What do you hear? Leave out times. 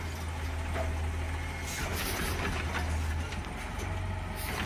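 Side-loader garbage truck's diesel engine running.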